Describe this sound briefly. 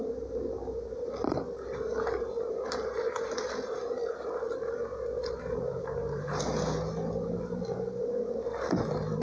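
Steady buzzing hum of a honeybee swarm settled in a termite mound.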